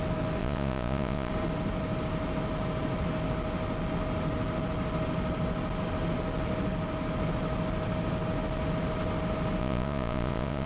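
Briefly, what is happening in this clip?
Helicopter in steady cruising flight, heard from inside the cabin: engine and rotor noise as a constant drone over a low rumble, with a few steady whining tones.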